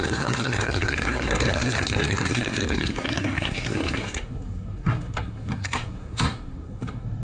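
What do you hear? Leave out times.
Moroccan mint tea poured from a metal teapot into a small glass.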